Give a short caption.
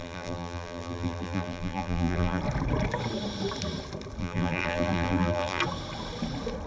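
Underwater sound of scuba divers breathing through regulators.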